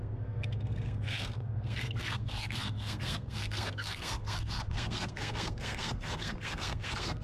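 Silky handsaw cutting through white pine in quick back-and-forth strokes, about three a second, as it makes a drop cut. The strokes start about a second in.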